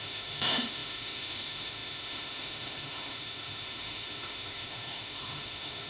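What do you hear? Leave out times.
Chicken pieces with spice powder sizzling steadily in a frying pan.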